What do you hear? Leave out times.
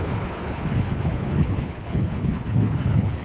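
Wind buffeting the microphone over the steady rush of water from a rigid inflatable boat running fast on a river.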